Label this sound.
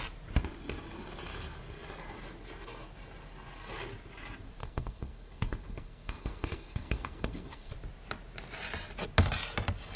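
fingernails on paper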